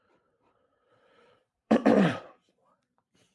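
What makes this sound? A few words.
sneeze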